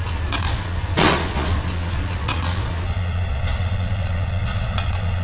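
A few faint, spaced-out computer mouse clicks as line segments are drawn, over a low steady hum.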